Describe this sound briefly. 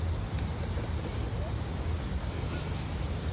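Outdoor ambience: a steady low rumble of wind on the microphone.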